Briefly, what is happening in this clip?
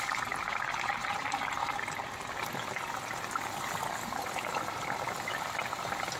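Hot oil sizzling and bubbling around bajra (pearl-millet) mathri as they deep-fry in a kadhai: a steady crackling hiss, with the oil freshly hot enough that the dough bubbles vigorously.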